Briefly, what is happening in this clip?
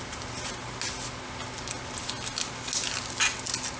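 Scattered light ticks and crinkles of the backing being peeled off strips of tape on paper, over a faint steady hum.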